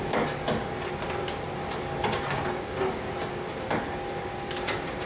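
Scattered light clicks and taps of a screw and washer knocking against the rear bumper as they are worked by hand toward a mounting hole for a carbon fiber diffuser fin, over a faint steady hum.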